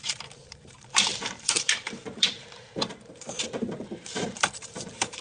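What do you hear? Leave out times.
Mini ratchet clicking as a bolt is backed out under the intake.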